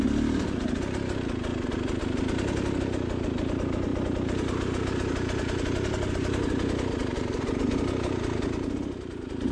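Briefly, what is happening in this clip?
Dirt bike engine running at low revs.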